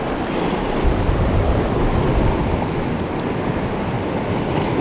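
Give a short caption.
Sea waves washing and breaking against shore rocks in a steady surf noise, with wind buffeting the microphone.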